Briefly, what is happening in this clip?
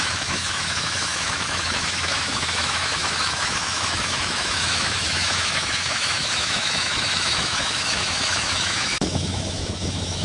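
Longtail boat's engine running steadily under a loud wind and water hiss.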